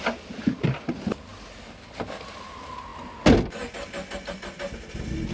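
Clicks and knocks around a car, then one loud thump about three and a half seconds in, the kind a car door makes when it shuts. Near the end a car engine starts running steadily at a low idle.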